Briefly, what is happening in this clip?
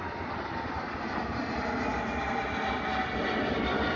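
Boeing 777-300ER's GE90 turbofan engines at climb thrust as the jet passes overhead after takeoff.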